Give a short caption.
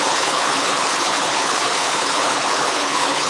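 Water rushing steadily into a canal lock chamber as it floods to raise the ship, an even unbroken rush.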